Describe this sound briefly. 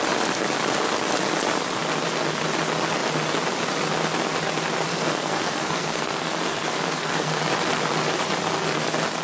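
Steady rain falling on wet paving and garden plants.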